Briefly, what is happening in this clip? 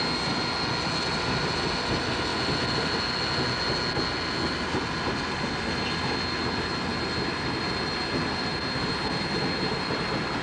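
US Army 2-8-0 steam locomotive standing on a turning turntable: a steady mechanical drone with a thin high whine.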